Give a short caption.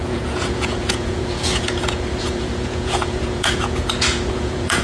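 Cardboard retail box being opened by hand.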